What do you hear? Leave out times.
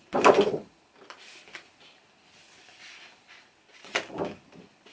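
Paper insert sheets from an LP sleeve handled and rustled on a wooden table, with two louder bumps.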